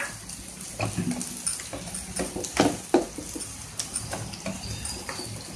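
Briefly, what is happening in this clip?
Urad dal bondas deep-frying in hot oil in a kadai: a steady sizzle with scattered sharp pops and clicks, as fresh balls of batter are added to the oil.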